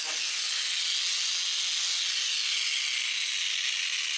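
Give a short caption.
Angle grinder with an abrasive cutoff wheel cutting through a sheet-metal shed wall, a loud continuous grinding hiss throwing sparks. The motor's pitch sags and recovers several times as the wheel bears into the cut.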